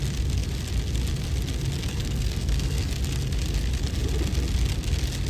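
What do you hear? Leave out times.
Steady, unbroken storm noise: a deep wind rumble under a fine, even patter of hail.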